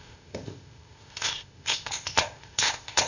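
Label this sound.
ice cube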